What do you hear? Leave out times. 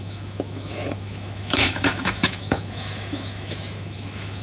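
Barn swallows chattering and twittering in the background, with a steady low hum underneath.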